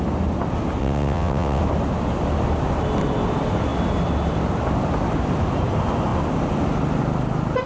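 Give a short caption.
Steady roar of whitewater rushing through a narrow rock gorge.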